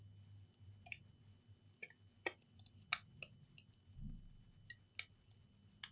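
Scattered small clicks and ticks of a scalpel blade prying and cutting at the plastic casing of a Lenovo laptop battery pack, with a soft bump about halfway and a quicker run of louder clicks near the end.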